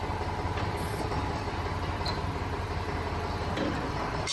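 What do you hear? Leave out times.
Tractor diesel engine running steadily while its hydraulic reversible mouldboard plough is turned over.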